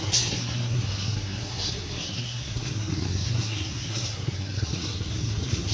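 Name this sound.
engine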